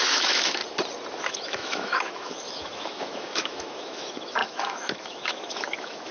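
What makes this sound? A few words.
pouring water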